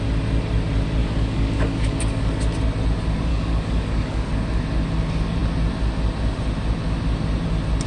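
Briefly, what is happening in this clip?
An engine idling steadily, a low even hum, with a few light clicks and taps over it.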